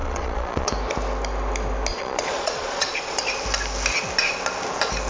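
Whisked egg and breadcrumb omelette mixture sizzling steadily in hot oil in a non-stick frying pan. A utensil clicks and scrapes against the pan throughout as the mixture is pushed around.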